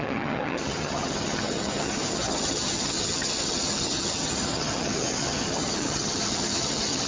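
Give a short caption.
Rushing water of the Iguazu River's rapids above the falls, a steady, even noise.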